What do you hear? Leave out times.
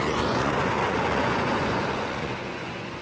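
Massage machine running.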